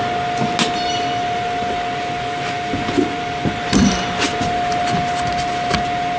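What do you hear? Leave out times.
Clicks and knocks from handling a meat probe and its wire at a Weber SmokeFire pellet grill.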